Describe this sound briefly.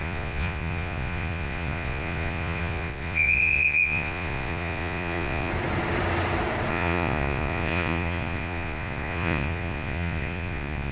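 Steady rumble of slow, heavy road traffic: jeepney, van and motorcycle engines idling and pulling away.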